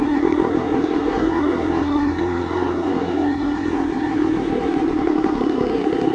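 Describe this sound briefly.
Yamaha XT dual-sport motorcycle's single-cylinder four-stroke engine running steadily at low road speed on gravel.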